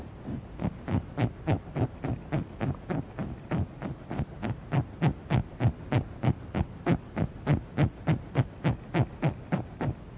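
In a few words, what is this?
fabric scratching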